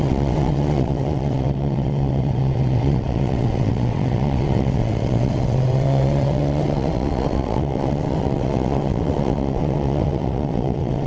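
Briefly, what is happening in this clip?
Motorcycle engine heard from on board, its pitch rising and falling again and again as the throttle is opened and closed through a run of bends, over a steady rush of wind and road noise.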